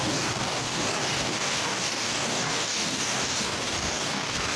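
Steady rushing noise of a landslide, a torrent of red mud and floodwater surging down a hillside.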